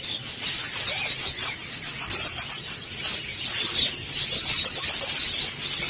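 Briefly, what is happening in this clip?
Many small caged birds chirping and chattering at once, a dense, unbroken twittering.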